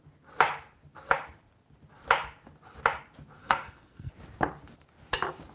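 Kitchen knife slicing a cucumber into rounds on a wooden chopping board: about eight crisp cuts at a steady pace, roughly one every three-quarters of a second, stopping near the end.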